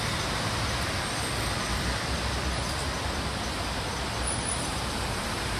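Steady outdoor city background noise: a low traffic rumble under an even hiss, with no distinct events.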